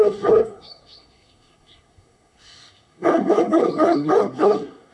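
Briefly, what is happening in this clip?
Large dogs barking in rapid bouts of several deep barks each.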